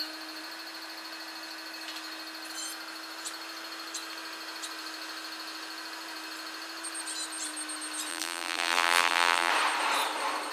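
Sixfold sped-up trackside sound. A rapid pulsing level-crossing bell cuts off just after the start, leaving a steady high hum with scattered clicks. Then a Tokyu Oimachi Line train passes as a short rushing swell, about eight and a half to ten seconds in.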